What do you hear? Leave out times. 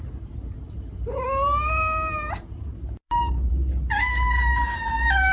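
A cat meowing again and again.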